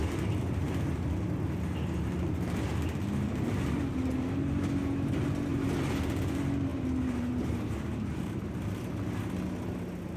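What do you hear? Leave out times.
Inside a moving single-deck bus, an ADL Enviro 200: a steady low engine and road drone.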